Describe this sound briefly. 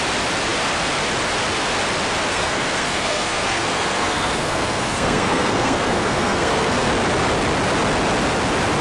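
Loud, steady hiss of radio static with no motor sound, typical of an analog FPV video receiver's audio channel.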